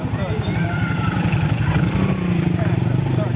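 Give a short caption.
Honda motorcycle engine running as the bike rides along a street, a steady low engine note.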